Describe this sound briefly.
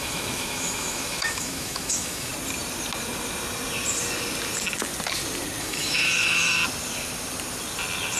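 Outdoor garden ambience.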